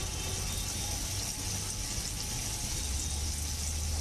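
Butter and green chutney sizzling on a large hot iron tawa, a steady hiss, over a constant low rumble.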